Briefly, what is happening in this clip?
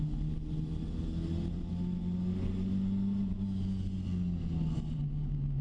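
Rookie Rod oval racing car's engine heard from inside the caged cockpit.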